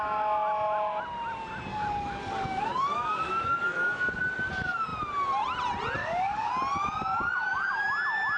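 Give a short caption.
Several emergency-vehicle sirens sounding at once as parading fire trucks and emergency vehicles pass. Slow wails rise and fall, overlapping one another.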